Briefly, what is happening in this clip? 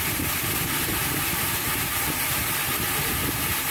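Cleaning equipment running steadily: a constant hiss over an uneven low rumble.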